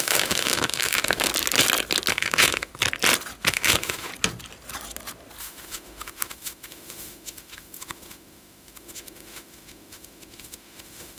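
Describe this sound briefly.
Plastic piping bag of green glossy slime crinkling in the hands as it is squeezed, with the slime crackling and popping as it is pressed out.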